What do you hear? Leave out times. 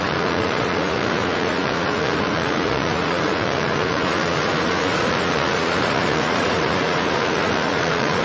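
Wright R-1820 Cyclone radial engines of a B-17G Flying Fortress running steadily: a loud, heavy rushing noise over a low engine hum.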